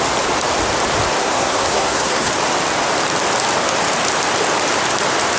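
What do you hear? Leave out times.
Steady hiss of a heavy snowstorm with many light scattered ticks of precipitation striking surfaces.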